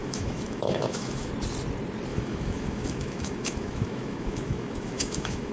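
Scattered light clicks and handling sounds of hands working with something at a table, with one sharper click about half a second in, over a low steady background hum.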